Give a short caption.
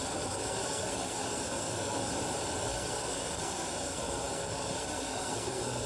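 Glassworking bench torch burning with a steady rushing noise, its flame heating a glass bottle.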